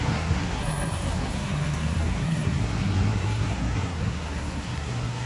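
Street traffic at an intersection: a steady low rumble of car engines and tyres, with a brief thin high whine about half a second in.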